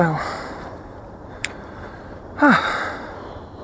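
A man's voice with two short, separate remarks ("well", then "huh"), with a quiet pause between them broken by a single sharp click. No engine is running.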